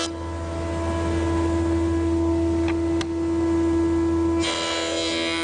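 Surface planer (buzzer) running with a steady hum. Its cutter block takes a board briefly right at the start, then again from about three-quarters of the way through, each pass a loud rough planing noise.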